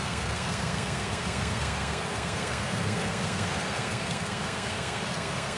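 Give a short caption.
Heavy thunderstorm rain pouring steadily and hissing, with scattered drops ticking on nearby surfaces.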